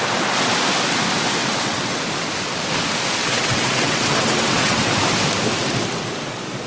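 Sea swell washing and surging against a rock ledge, with wind on the microphone; the rush swells twice and eases near the end.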